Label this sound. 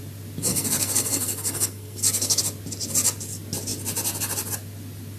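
pastel stick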